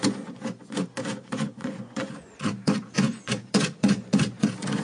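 A hand nut driver turns M3 nuts onto M3 machine screws through a thin flange, giving quick, even clicks at about four a second.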